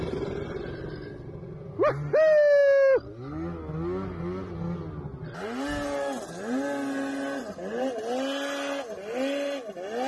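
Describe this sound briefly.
Snowmobile engines revving hard in deep powder, the pitch rising and falling with the throttle.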